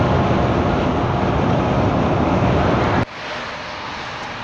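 Road and wind noise in the cab of a moving truck at autobahn speed. About three seconds in it cuts abruptly to a quieter, steady cab rumble in slow traffic.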